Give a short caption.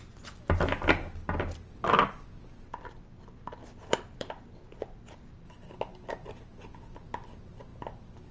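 Long fingernails tapping and scratching on small cardboard card decks and their boxes.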